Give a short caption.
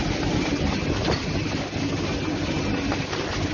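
Sailing yacht's inboard diesel engine running steadily with a low drone while under way, over wind and water noise, with a few light clicks.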